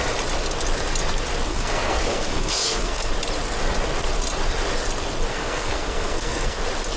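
Wind buffeting a GoPro camera's microphone on a moving bicycle: a loud, steady low rumble, with a short hiss about two and a half seconds in.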